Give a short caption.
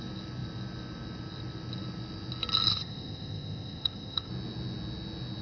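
Steady electrical buzz of a neon sign.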